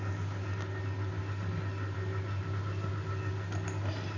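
A steady low hum, with a couple of faint light clicks, one about a second in and another near the end.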